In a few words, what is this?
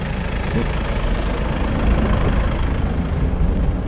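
wind noise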